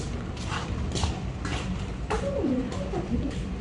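Short, irregular rustles of flower stems and leaves being handled, with a person's voice briefly about halfway through.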